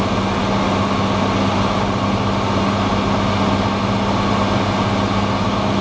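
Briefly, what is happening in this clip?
Cirrus SR20's six-cylinder Continental engine and propeller droning steadily, heard from inside the cockpit.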